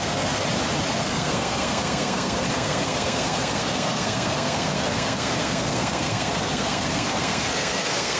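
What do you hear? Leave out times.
Small mountain waterfall and cascade pouring into a rocky stream pool: a steady rush of falling and splashing water.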